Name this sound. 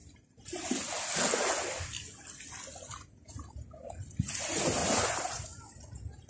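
sea waves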